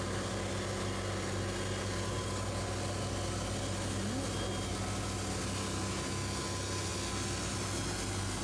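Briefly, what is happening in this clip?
CAT track tractor's diesel engine running steadily under load, pulling a fertilizer applicator toolbar through the soil: a constant drone that holds one pitch.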